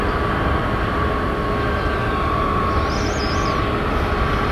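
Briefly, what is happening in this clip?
Steady shipyard machinery drone.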